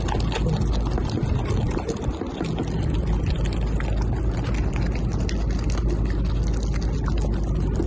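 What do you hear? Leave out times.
German Shepherd puppy eating raw chicken and meat from a stainless steel bowl: wet chewing and slurping with irregular sharp clicks.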